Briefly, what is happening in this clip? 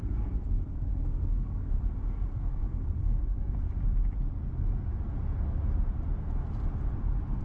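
A car driving, its engine and tyres making a steady low rumble, with a few faint clicks scattered through.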